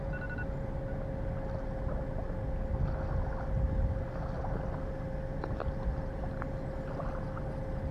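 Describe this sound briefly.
Wind noise buffeting the microphone over a steady faint hum.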